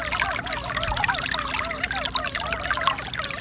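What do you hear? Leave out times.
Steady trickling, pouring water.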